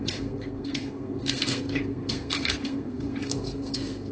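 A metal spoon scraping and clicking against crinkled aluminium foil while masala paste is spread over grilled sardines. The scrapes come in faint, short bursts about once a second, over a faint steady hum.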